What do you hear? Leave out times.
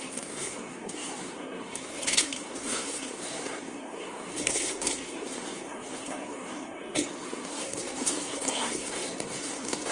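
Metal spoon clinking and scraping against a bowl and the rim of a metal cooking pot as rice is spooned into boiling biryani water.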